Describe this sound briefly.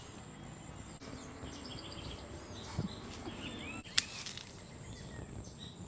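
Birds chirping and calling in short repeated notes over faint outdoor ambience.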